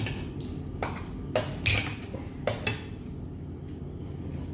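Hard shells of steamed mud crab being cracked and pulled apart by hand and teeth: a handful of separate sharp cracks and clicks, the loudest about two seconds in.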